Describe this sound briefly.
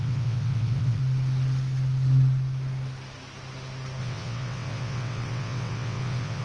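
Hot-air rework station's blower running: a steady low hum with a hiss of rushing air.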